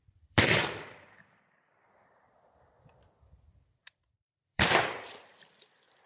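Zulu shotgun firing shells loaded with a light charge of 2F black powder: a loud bang about half a second in that fades over about a second, then a second similar bang about four seconds later.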